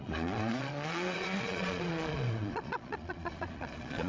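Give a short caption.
Toyota AE86 Corolla engine running on bare wheel rims, with no tires.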